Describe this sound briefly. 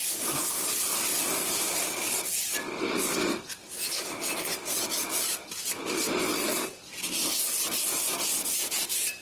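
A rag wiping oil over a blued steel axe head in a run of rubbing strokes with short pauses between them.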